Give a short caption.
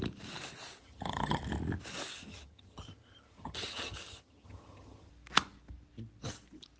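A French Bulldog vocalizing in several irregular bouts.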